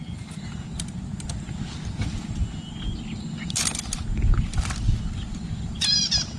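Collapsible wire-mesh crab trap being handled as bait is fixed inside, giving scattered light clinks and a couple of sharper clicks a little past halfway, over a steady low rumble. A short high warbling chirp sounds near the end.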